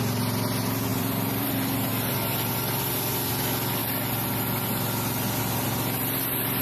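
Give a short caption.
Pressure washer running steadily: a constant motor hum under the hiss of water jets from a rotary surface cleaner being pushed over brick paving.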